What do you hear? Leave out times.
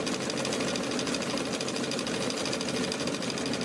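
Wilesco D-20 miniature steam engine running and driving belt-driven line shafting and toy workshop machines.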